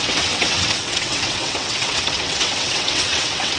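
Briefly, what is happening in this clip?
Heavy rain mixed with hail falling on wet concrete: a steady hiss with scattered sharp ticks of hailstones striking the ground.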